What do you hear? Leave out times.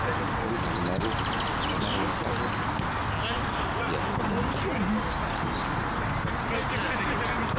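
Outdoor football training-ground ambience: indistinct distant voices over a steady background hum.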